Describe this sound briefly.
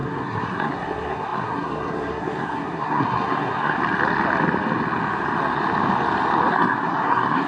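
De Havilland Mosquito's twin Rolls-Royce Merlin V12 engines droning in flight, a steady propeller hum that swells and fades slowly.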